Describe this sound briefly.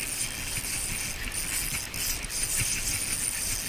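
Spinning reel being cranked, whirring steadily with short pauses as line is retrieved, with a few sharp clicks and knocks from handling the rod and reel.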